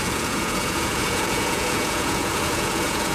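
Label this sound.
car engine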